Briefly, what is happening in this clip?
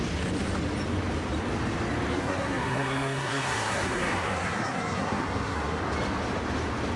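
Covered hopper cars of a freight train rolling slowly past close by: a steady rumble and clatter of steel wheels on the rails.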